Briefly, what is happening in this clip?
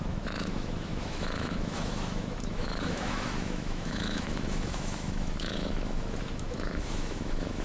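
Domestic cat purring steadily.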